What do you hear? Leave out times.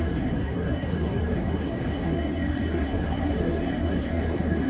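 An Indian Railways passenger train's LHB coaches rolling steadily past close by: a continuous low rumble of wheels on the rails, even in loudness throughout, with faint steady high tones above it.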